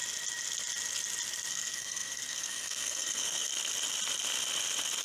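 Water hissing out of a garden hose through a ball valve that is being closed down. About three seconds in the hiss grows a little louder and brighter as the valve throttles the flow, building back pressure on the output side of the Venturi siphon mixer until its mixing stops.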